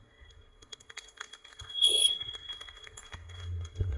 Innstraße, Innsbruck, Österreich - vogelweide 2018
Eröffnung Premierentage 2018: Not just for Trees, Christine S. Prantauer
Innsbruck, Austria, 9 November 2018